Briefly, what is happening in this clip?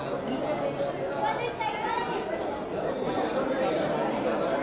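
Background chatter of several people talking over one another, with no clear single voice.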